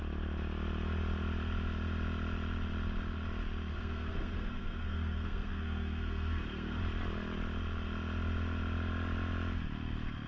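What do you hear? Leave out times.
Dirt bike engine running under changing throttle on a rough trail.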